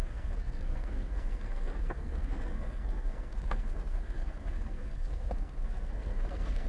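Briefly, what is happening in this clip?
Chevy Silverado 4x4 pickup driving over a rough, rocky dirt road, heard from inside the cab: a steady low rumble of engine and tyres, with a few scattered knocks and rattles from the rocks.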